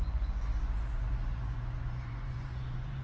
all the mornings of the ... - jun 23 2013 sunday 08:41